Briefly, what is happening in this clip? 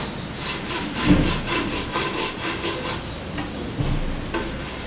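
Flat paintbrush stroking shellac over a kraft-paper-covered MDF box: a quick, uneven run of scratchy bristle strokes, with a few soft knocks.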